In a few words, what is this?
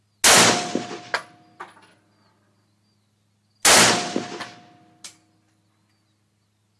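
rifle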